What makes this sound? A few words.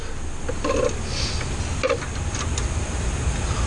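ratchet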